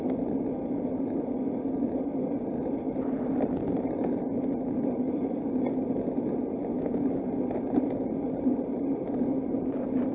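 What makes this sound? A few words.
bicycle ride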